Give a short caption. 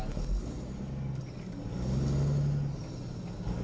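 Semi truck's diesel engine heard from inside the cab while driving, a steady low rumble that pulls harder.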